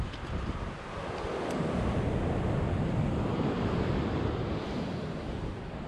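Surf washing against the rocks below, mixed with wind buffeting the microphone; the rush swells for a couple of seconds in the middle. A couple of faint clicks in the first two seconds come with the rope being clipped into a quickdraw's carabiner.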